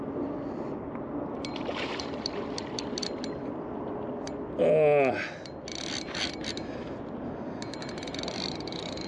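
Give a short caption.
Fishing reel clicking in short runs of quick ticks while a large sturgeon is fought on rod and line.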